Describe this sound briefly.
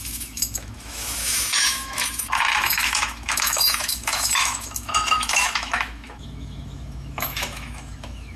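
Metal hand tools and engine parts clinking and clattering during work on an engine.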